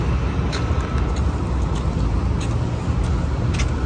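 Steady low rumble of city traffic, with light footsteps on pavement ticking every half second to a second.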